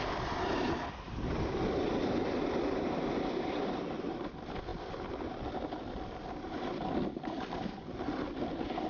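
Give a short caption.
Wind rushing over an action camera's microphone together with skis hissing and scraping over snow during a fast downhill run, with irregular rough patches.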